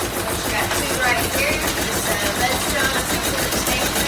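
Belt-driven gristmill machinery running: spinning pulleys, flat drive belts and a corn-grinding mill, making a fast, even clatter over a low rumble.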